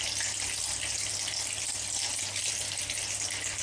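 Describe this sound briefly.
Small tabletop water fountain running: a thin stream of water falling and splashing steadily into a shallow basin, with a steady low hum underneath.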